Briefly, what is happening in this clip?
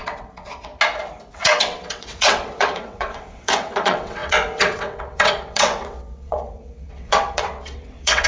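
Torque wrench on a socket clicking in quick runs of sharp clicks, with short pauses between runs, as bracket bolts are tightened to 70 Nm.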